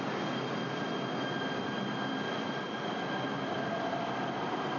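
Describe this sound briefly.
LA Metro light rail train running through an underground station.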